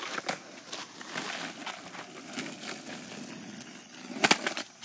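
Skateboard wheels rolling on rough asphalt, then a cluster of sharp clacks about four and a half seconds in as the board hits the wooden grind block and the pavement.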